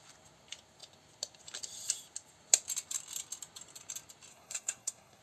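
A pocket tape measure being handled and its steel tape pulled out, making a string of light clicks and rattles with a brief scrape. The sharpest click comes about two and a half seconds in.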